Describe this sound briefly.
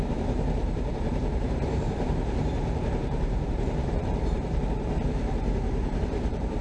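Chicago CTA Orange Line rapid-transit train running along the track, heard from inside the car: a steady, low rumble of wheels on rail.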